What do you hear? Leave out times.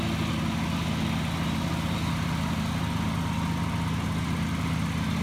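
Scag Tiger Cub zero-turn riding mower with a 61-inch deck running steadily while mowing grass, its engine holding an even, constant hum.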